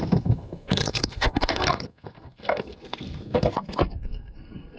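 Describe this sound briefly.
Close handling noise.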